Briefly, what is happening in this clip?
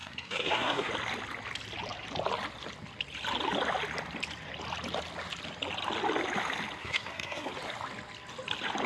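Kayak paddle strokes in calm river water.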